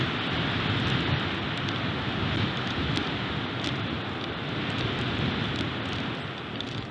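Strong wind rushing through the pines and buffeting the nest-cam microphone: a steady, rising-and-falling noise, with a few faint ticks.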